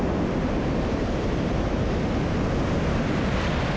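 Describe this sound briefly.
Shallow breaking surf rushing and foaming over the sand in a steady wash, with wind rumbling on the microphone.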